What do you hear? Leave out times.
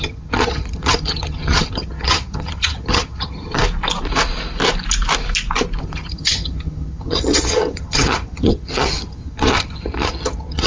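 Close-miked crunchy chewing of raw carrot: wet, irregular crunches and crackles that go on without a break.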